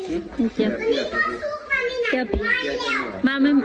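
Children's voices chattering and calling out over other talk, with one brief knock a little after halfway.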